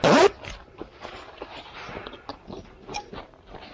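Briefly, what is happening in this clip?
Zipper on a camouflage life vest being zipped up.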